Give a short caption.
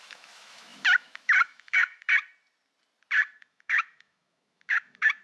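Turkey yelps: short, sharp notes in bursts of a few.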